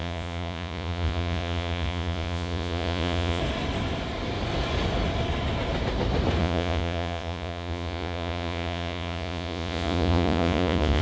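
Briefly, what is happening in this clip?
Union Pacific freight train rolling past, its cars' steel wheels running on the rails in a steady loud rumble.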